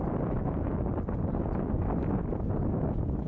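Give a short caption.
Wind buffeting the microphone on an open boat: a loud, steady low rumble with rapid crackling.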